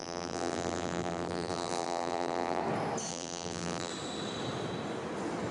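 Squash rally: court shoes squeak on the wooden floor in a string of short, high-pitched squeals as the players change direction. The ball is struck now and then with a sharp knock.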